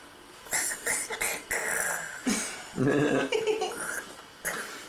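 A nearly one-year-old baby making a string of short, raspy, cough-like vocal noises, the loudest about three seconds in.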